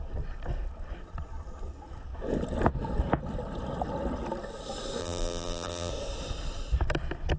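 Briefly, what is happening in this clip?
Scuba diver breathing through a regulator underwater.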